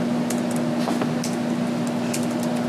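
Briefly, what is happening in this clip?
Room tone of a quiet classroom: a steady low hum under an even hiss, with a few faint, scattered small clicks and taps.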